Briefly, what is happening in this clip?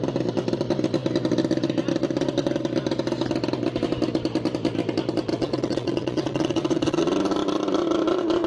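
High-powered racing boat engine running flat out, its pitch climbing and falling as the throttle changes.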